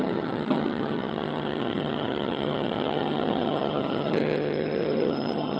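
JR Central 313-series electric train running slowly past the platform, its wheels and motors giving a steady rumble. A whine falls gently in pitch around the middle, and a short pitched tone sounds near the end.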